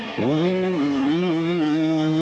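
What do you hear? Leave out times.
KTM off-road motorcycle's single-cylinder engine revving hard under load on a hill climb, its pitch rising and falling with throttle and gear changes.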